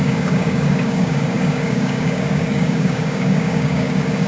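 A kitchen appliance's fan motor running with a steady hum.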